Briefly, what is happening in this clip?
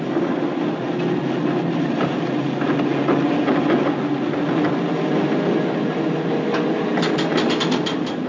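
Tram running on rails.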